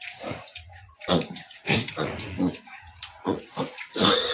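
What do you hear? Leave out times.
A litter of young piglets grunting and squealing: short calls one after another.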